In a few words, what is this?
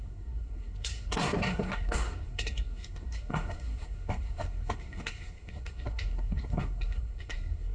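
power drill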